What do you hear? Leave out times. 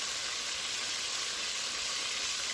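Browned onions sizzling and frying in oil in a metal pan, a steady hiss.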